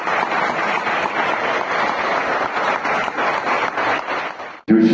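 Church congregation applauding, a steady round of clapping that thins near the end and then cuts off abruptly, followed by a man speaking over a microphone.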